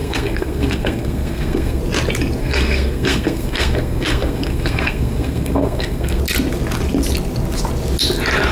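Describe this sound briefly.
Close-miked chewing of a toasted Italian BMT sub on herbs-and-cheese bread, with small crunches and wet mouth clicks scattered throughout.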